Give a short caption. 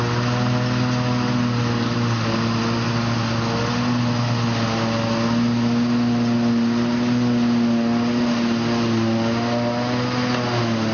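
Claas Jaguar self-propelled forage harvester chopping grass from a windrow with its pickup header: engine and chopper drum under load make a loud, steady drone of several held tones that waver slightly in pitch, over a rushing hiss of crop passing through.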